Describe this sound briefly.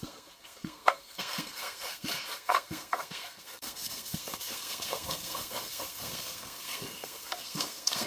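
A cloth rubbing over the metal of a walking tractor's diesel engine in repeated wiping strokes, with light knocks and clicks.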